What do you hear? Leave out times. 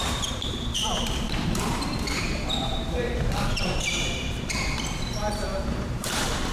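Badminton play in a large, echoing sports hall: repeated sharp racket strikes on the shuttlecock.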